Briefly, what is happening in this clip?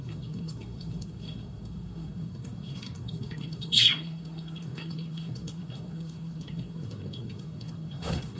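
A flower-topped pet drinking fountain trickling water over a steady low pump hum, with scattered light clicks. A few brief budgerigar chirps break in.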